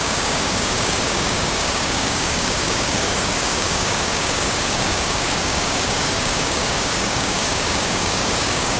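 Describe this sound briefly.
Television static: a steady, even hiss that is strongest in the treble and never changes, the sound of an untuned analog TV.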